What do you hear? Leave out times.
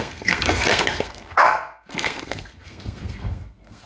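A dog chewing and biting a plastic bottle.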